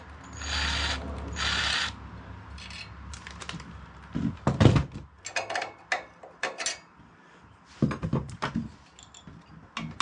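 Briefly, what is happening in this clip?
Metal clicks and knocks of hand work on a Tecumseh OHV engine's valve gear, as springs and keepers are fitted on the rocker arm housing.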